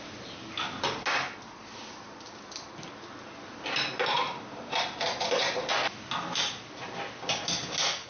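Metal clinks and clicks as aluminium rail-support brackets are handled and slid onto the ends of steel support rods, parts knocking against each other. There are a couple of clinks about half a second in and a busy run of them from about four seconds on.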